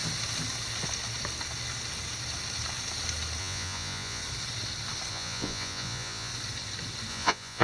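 Chicken pieces sizzling steadily on a hot charcoal grill as barbecue sauce is spooned onto them. A few sharp clicks come near the end.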